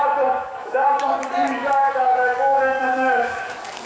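Spectators shouting encouragement in long drawn-out calls. A few sharp clicks come between one and two seconds in.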